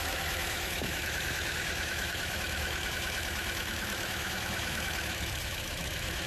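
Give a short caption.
A 2008 Toyota Corolla ZRE152's four-cylinder engine idling roughly with a misfire, one cylinder barely contributing, while the ignition coils are unplugged one at a time to find the weak cylinder.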